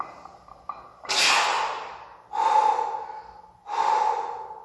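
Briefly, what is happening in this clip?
A weightlifter breathing hard between squat reps under a heavy barbell.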